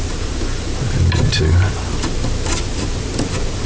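Light scattered clicks and scrapes of the sustain-pedal linkage, a steel rod worked up through a lever arm into a wooden rod under an upright piano, handled by hand. A brief voiced sound from the worker comes about a second in.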